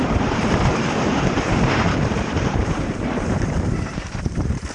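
Wind rushing over the microphone of a mountain bike descending a dirt trail at speed, with the tyres rolling over the dirt; it eases off about four seconds in.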